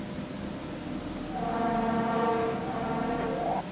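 A woman humming one steady note for about two seconds, pitched near her speaking voice, ending with a short upward slide.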